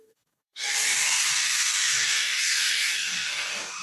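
Steady hiss of an open microphone on a video call, switching on abruptly about a second in and fading away near the end.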